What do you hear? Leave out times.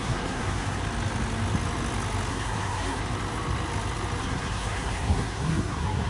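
Caterpillar 312 hydraulic excavator's diesel engine running steadily as it digs and swings.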